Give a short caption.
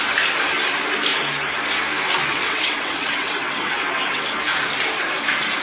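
Shower spray running steadily, heard from inside the shower stall.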